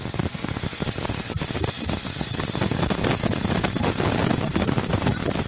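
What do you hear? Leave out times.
Light rattling and clinking of dried Indian prickly ash seeds in a steel grinder jar.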